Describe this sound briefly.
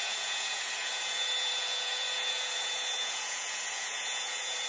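Revlon One-Step hot-air brush hair dryer running steadily: a constant rush of air with a steady motor whine, as the round brush is drawn through hair.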